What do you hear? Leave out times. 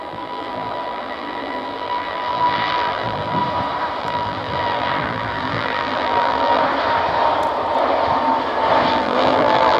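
Airbus A320-family jet airliner's engines spooling up to takeoff thrust.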